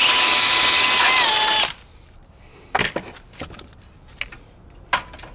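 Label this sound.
cordless drill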